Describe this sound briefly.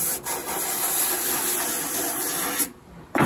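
Sandpaper on a wooden sanding block rubbed by hand over the finished wooden case of an antique Chickering grand piano: a steady, scratchy back-and-forth rubbing, stopping briefly a few times. It is the finish being sanded flat between coats of polish.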